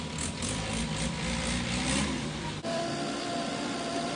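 Diesel engine of heavy earthmoving machinery running with a rapid rattling hiss over it. About two-thirds of the way through it cuts abruptly to a lighter, steadier engine hum.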